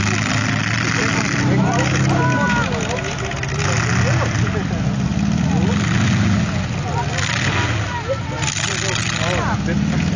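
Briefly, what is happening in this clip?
Several demolition derby cars' engines running and revving hard together, broken by sudden crashes as the cars ram each other, with voices from the crowd over it all.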